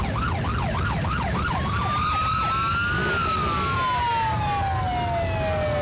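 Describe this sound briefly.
Motorcycle engines, mostly Harley-Davidsons, rumbling loudly close by as the bikes roll past.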